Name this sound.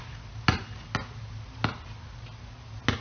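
basketball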